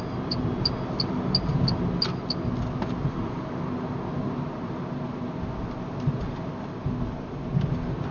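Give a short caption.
Steady road and tyre noise with wind rushing past, heard inside the cabin of a Renault Zoe electric car driving at highway speed, with no engine note.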